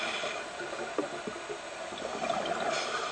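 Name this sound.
diver bubbles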